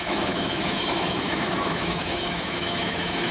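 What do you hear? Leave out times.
A hydraulic metal-chip briquetting press and its chip conveyor running, with metal turnings moving on the conveyor. It makes a steady, hissing, grinding machine noise over a hum.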